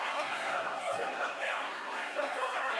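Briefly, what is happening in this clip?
Crowd of spectators at a cage fight talking and shouting, many voices overlapping continuously.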